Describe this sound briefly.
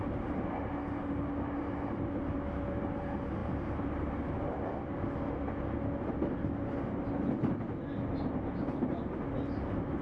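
Inside a JR E231-series commuter car: wheel and rail running noise with the motor car's VVVF inverter and traction motor tones.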